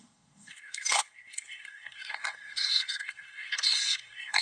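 A precision electric screwdriver's small motor whirring in three short spurts, driving screws to fasten a circuit board into a stereo receiver's metal chassis. A sharp click about a second in is the loudest sound.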